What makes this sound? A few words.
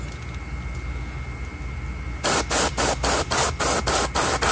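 airbrush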